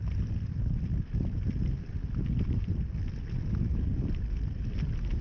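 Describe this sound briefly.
Wind noise on the microphone over the low rumble of a mountain bike's tyres on bumpy grass, with frequent small clicks and rattles from the bike.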